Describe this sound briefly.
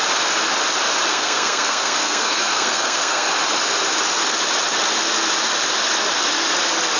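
Heavy downpour pelting a flooded concrete yard: a loud, steady, dense hiss of rain falling into standing water, with no let-up.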